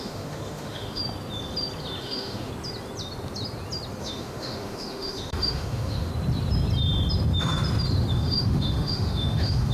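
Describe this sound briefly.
A songbird singing repeated phrases of rapid, high trilled notes.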